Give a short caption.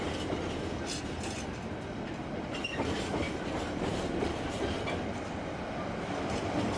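Container flat wagons of a freight train rolling past: a steady running noise of steel wheels on the rails, with a continual run of clicks as the wheelsets pass and a few faint brief squeals.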